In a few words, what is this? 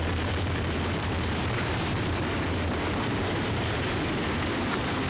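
freight train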